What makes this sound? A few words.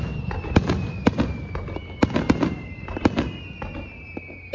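fireworks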